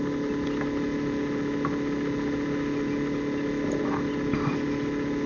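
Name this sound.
incubator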